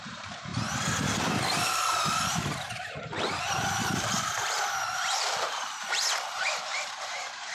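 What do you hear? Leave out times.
Electric motors of radio-controlled Traxxas Slash short-course trucks whining, rising and falling in pitch as the throttle is worked, with tyres scrubbing on asphalt as they drift.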